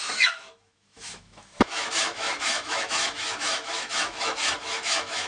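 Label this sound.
wood rasp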